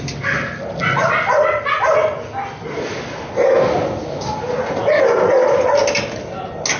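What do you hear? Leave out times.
A dog giving a steady run of short yips, whines and barks, one call after another.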